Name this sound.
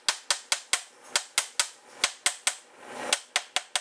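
hammer on anvil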